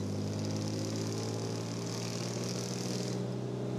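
Vintage car's engine running at a steady speed while driving, heard from inside the cabin. A high hiss rides over it and stops about three seconds in.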